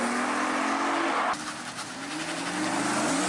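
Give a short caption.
Sports car engines accelerating hard away. The pitch climbs and drops back again and again as they change up through the gears.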